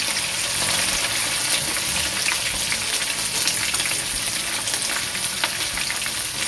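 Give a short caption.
A whole seasoned snapper frying in hot oil, with a dense crackling sizzle.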